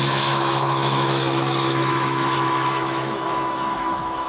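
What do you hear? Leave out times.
Engine drone of a passing vehicle or aircraft.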